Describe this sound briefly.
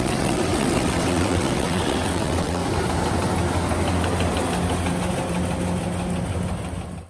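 Kubota DC-105X combine harvester's diesel engine running steadily, a low even hum.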